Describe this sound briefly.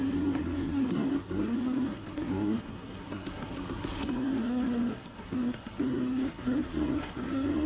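Dual-sport motorcycle engine riding along, its pitch rising and falling as the throttle opens and closes and the gears change.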